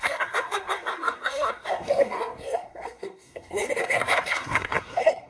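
Girls laughing, in quick choppy pulses, after one has been hit with chocolate syrup by the Pie Face game's plastic hand. A short knock comes about four and a half seconds in.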